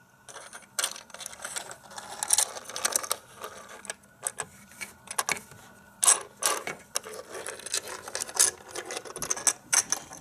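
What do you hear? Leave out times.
A plastic Micro Machines racing playset being handled: tiny diecast race cars and plastic track parts clicking and knocking against each other, broken by several longer stretches of rattling from the set's plastic mechanism.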